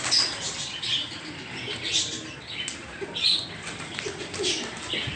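Domestic pigeons on a rooftop loft: short, irregular wing flaps with faint bird calls.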